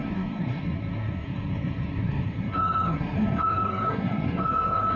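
Travel alarm on a Caterpillar tracked excavator giving half-second beeps about once a second from about two and a half seconds in, the sign that the machine is travelling. Under it is the steady low running of the excavator's engine.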